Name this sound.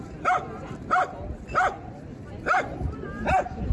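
dog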